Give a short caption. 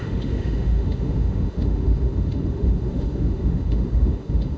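Car cabin.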